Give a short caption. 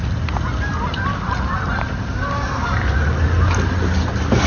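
A flock of geese honking repeatedly in the background, over a low steady rumble, with a few sharp clicks.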